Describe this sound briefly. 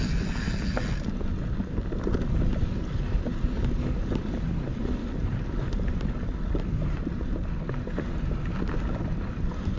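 Santa Cruz 5010 mountain bike rolling along a dusty dirt trail: a steady rumble of tyres and wind noise, with a higher buzz that cuts in and out several times.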